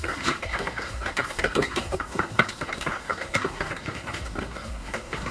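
A small spatula stirring a freshly mixed slime-kit powder and water in a small cup: quick, irregular scraping and clicking against the cup.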